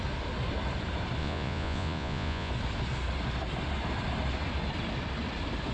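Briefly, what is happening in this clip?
Freight train wagons rolling past close by: a steady, loud rumble of steel wheels on rail, heaviest in the low end.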